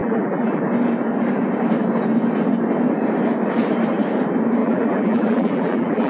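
Express train running through a rock tunnel, heard from an open coach door: a loud, steady roar of wheels on rails.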